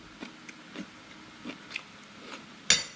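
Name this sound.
kitchen utensils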